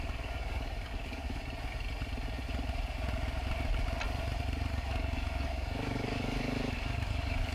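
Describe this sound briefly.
Quad bike (ATV) engine running under way on a rough dirt trail, its revs rising and falling with the throttle several times.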